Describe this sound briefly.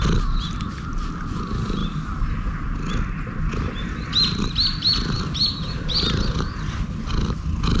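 Stray brown tabby cat purring steadily while being stroked, its head close to the microphone.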